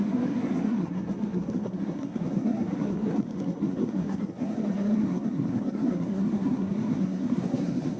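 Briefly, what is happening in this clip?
Steady engine and road noise of a moving vehicle, heard from on board while it drives along a street.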